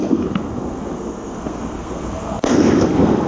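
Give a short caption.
500-gram consumer firework cake with large 2-inch tubes firing shot after shot.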